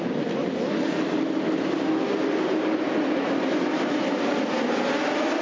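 A field of superbike racing motorcycles running together at high revs as the pack launches off the start grid, a dense overlapping blare of many engines. The pitch edges slightly upward near the end as the bikes accelerate.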